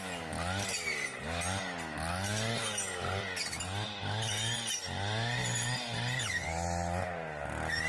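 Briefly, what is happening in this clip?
Small two-stroke engine of a handheld power tool, such as one used for cutting cover-crop biomass.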